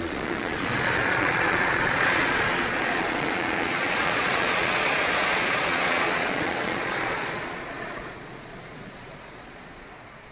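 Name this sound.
car wash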